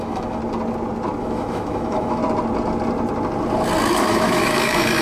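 Electric drill running steadily, boring out waste wood for a mortise in a wooden base plank. About three and a half seconds in, the cutting grows louder.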